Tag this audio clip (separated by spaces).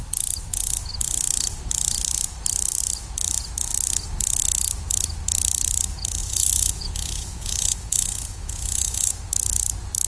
grasshopper insect